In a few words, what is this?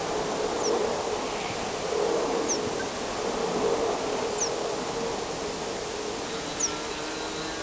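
model airplane engine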